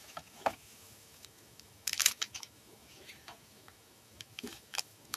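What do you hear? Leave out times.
Small clear plastic bag of crystal beads crinkling as it is handled, after a quiet start with a few light clicks.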